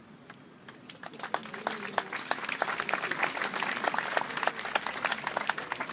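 Audience applauding. Scattered claps begin about a second in and quickly build into steady, dense applause.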